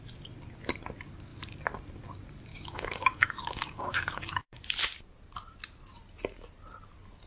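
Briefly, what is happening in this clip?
Close-up chewing, biting and crunching of food.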